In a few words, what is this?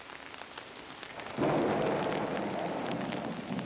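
thunderstorm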